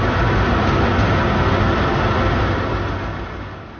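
Jet aircraft noise: a deep rumble with a rushing hiss that builds over the first second and dies away near the end.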